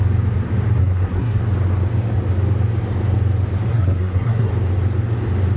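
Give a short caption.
EL class diesel-electric locomotives hauling a loaded rail train, their engines running with a steady low rumble.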